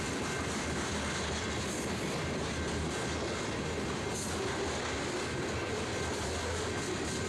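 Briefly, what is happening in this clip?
Loaded covered hopper cars of a heavy freight grain train rolling past, the steady rumble and clickety-clack of steel wheels on the rails, with a faint steady high ringing tone over it.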